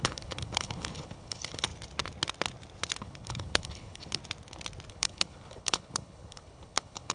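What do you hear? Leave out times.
Small campfire crackling.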